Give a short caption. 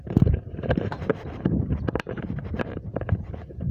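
Wind buffeting the microphone with handling noise: rumbling and many irregular clicks and knocks as the camera is carried and jostled.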